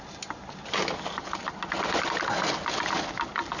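Rapid, irregular clicking and popping, about eight a second, typical of pressurised water gurgling and spitting out of a leaking pipe joint.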